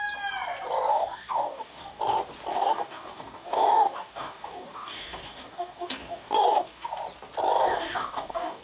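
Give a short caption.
Chickens clucking, many short separate clucks.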